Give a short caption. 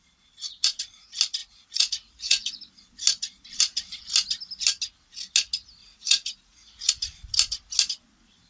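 Scissors snipping through a sheep's fleece during hand shearing: crisp blade clicks in quick runs of two to four, with short pauses between runs.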